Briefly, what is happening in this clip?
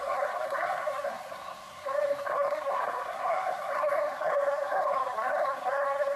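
Russian hounds giving tongue on a hare's trail.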